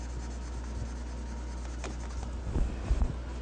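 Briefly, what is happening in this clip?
Ohuhu alcohol marker rubbing and scratching on paper as a background is colored in, over a steady low hum.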